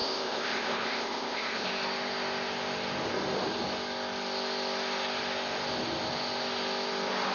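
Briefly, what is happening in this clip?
Pressure washer running steadily: an even motor tone under the hiss of the water spray.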